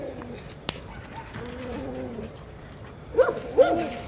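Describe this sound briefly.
Dog barking from a distance.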